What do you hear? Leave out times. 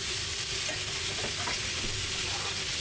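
Steaks sizzling in hot frying pans on a gas stove: a steady hiss with a few faint clicks.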